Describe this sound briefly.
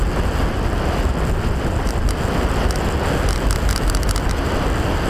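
Sinner Mango Sport velomobile riding at speed on a paved path: a steady, loud rush of wind and rolling rumble through the fairing, heaviest in the low end, with scattered faint clicks and rattles.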